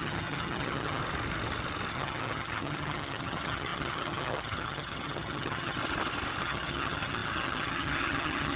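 Steady wind rush over the microphone mixed with the engine and tyre noise of a motorcycle riding along a road.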